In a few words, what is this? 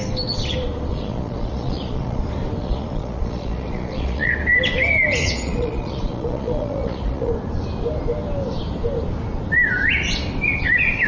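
bird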